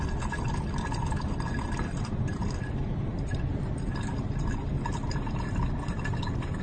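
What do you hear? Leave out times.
Liquid sloshing in a glass conical flask as it is handled and swirled, over steady background noise.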